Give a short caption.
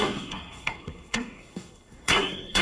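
A steel ratchet and long extension clank against the drum brake shoes and backing plate as they are worked in behind the installed shoes toward the wheel cylinder. There are four loud metallic strikes, each with a short ring, among lighter clicks.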